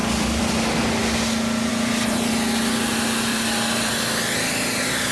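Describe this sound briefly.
Carpet steam-cleaning extraction wand spraying and sucking water from carpet as it is pushed and pulled. A loud steady suction hiss rides over the extraction machine's steady hum, and the hiss swells and sweeps in pitch with each stroke of the wand, with a few sharp clicks along the way.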